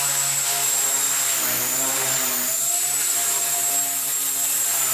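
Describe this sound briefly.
Blade 130 X micro electric RC helicopter flying: a steady high motor whine and rotor buzz that dips in pitch a few times as it manoeuvres.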